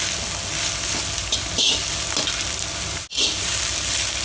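Shredded cabbage sizzling in hot oil in a pan as it is stir-fried with a metal ladle, which scrapes and clicks against the pan several times. The sound cuts out for an instant a little over three seconds in.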